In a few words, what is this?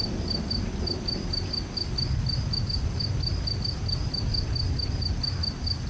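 cricket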